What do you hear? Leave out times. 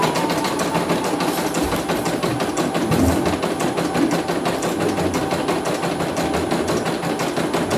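Computerized single-needle embroidery machine stitching a test design, a rapid even clatter of the needle with the motor's whine.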